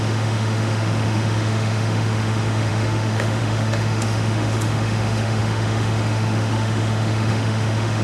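Steady low hum with an even hiss behind it, and a few faint clicks, the last and loudest near the end.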